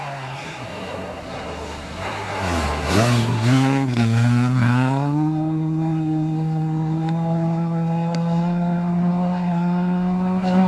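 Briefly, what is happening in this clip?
Rally car engine on a snow stage.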